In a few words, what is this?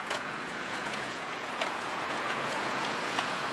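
skateboard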